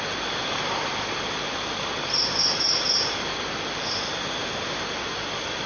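Insects chirping: a quick run of four short, high chirps about two seconds in and one more a second later, over a steady high background hiss.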